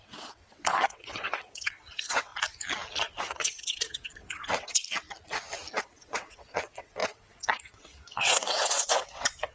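Close-miked biting and chewing of frozen pear, a run of crisp, short crunches one after another, with a longer, denser burst about eight and a half seconds in.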